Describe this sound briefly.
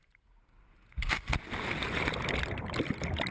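A person jumping from a rock into a deep pool.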